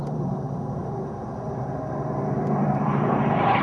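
Unlimited-class racing warbird's piston engine and propeller, a steady pitched drone that grows louder and brighter near the end as the plane closes in.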